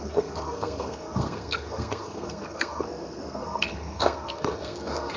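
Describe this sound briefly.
Close-up eating sounds from a person eating khichdi by hand: wet chewing and lip smacks, with crunches of fried papad and sticky squishing as fingers mix the rice in a steel plate. The sounds come as many short smacks and crunches at an irregular pace.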